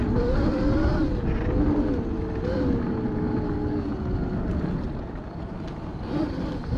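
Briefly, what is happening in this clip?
Whine of an electric dirt bike's 72 V motor (a Kawasaki KX 85 converted to electric), rising and falling in pitch with the throttle over a steady rush of wind and rolling noise.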